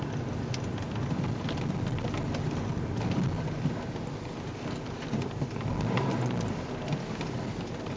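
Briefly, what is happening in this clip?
Car cabin noise while driving slowly: a steady low engine and road rumble with many small irregular clicks and rattles scattered through it.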